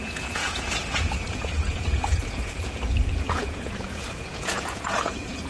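Footsteps on a wet, muddy, rocky path, a scatter of short clicks and scuffs with a few louder steps near the end, over a faint steady trickle of water and a thin steady high tone.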